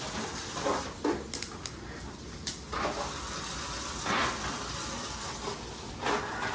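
Food sizzling on a hot tabletop hibachi grill, with dishes and utensils clinking now and then, the loudest clink about four seconds in.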